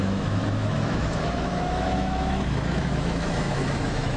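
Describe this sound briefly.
Classic open-top sports cars driving slowly past on a street, their engines running with a steady low hum.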